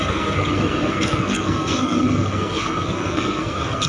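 Steady machinery hum with a constant high-pitched whine from the docked passenger ship KM Tidar, her auxiliary machinery running alongside the quay. A few short clicks sound over it.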